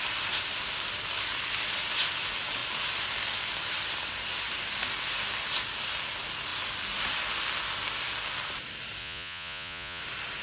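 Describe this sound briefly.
Shredded cabbage and carrots sizzling as they stir-fry in a hot stainless-steel wok and are turned with a spatula. The spatula clicks against the pan a few times.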